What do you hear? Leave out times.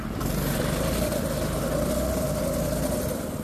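Predator 6.5 hp single-cylinder small engine on a drift trike running steadily as the trike rides along the street.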